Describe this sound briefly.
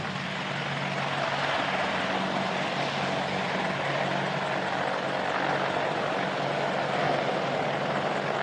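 Twin-turboshaft AH-64 Apache attack helicopters flying low overhead.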